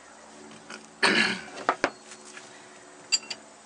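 Hand tools and bolts clinking against the metal of a Sherp's brake caliper mounting: a short rasping burst about a second in, then a few sharp clicks, the last two ringing metallically.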